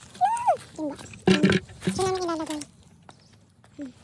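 A high-pitched voice making short wordless calls, one rising and falling, then a longer held one, with a sharp knock about one and a half seconds in.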